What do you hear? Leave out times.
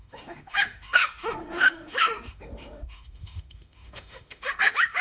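A white Pomeranian puppy yapping.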